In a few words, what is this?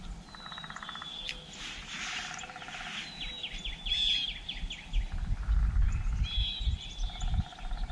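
bird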